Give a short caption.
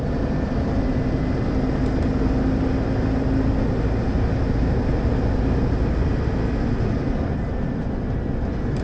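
Inside a Scania K280UD bus: its Scania DC9 five-cylinder diesel running hard under full throttle on an uphill climb, a loud, steady low drone.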